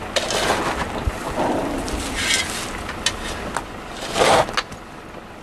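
Metal spade digging into loose shale and stones: a series of gritty scrapes and sharp clicks of the blade striking stone, the loudest a longer scrape about four and a half seconds in.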